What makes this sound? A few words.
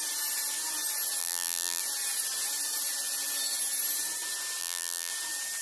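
power tools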